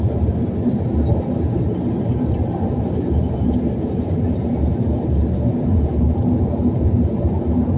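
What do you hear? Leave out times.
Steady low rumble of tyres and engine heard inside a car's cabin cruising at highway speed.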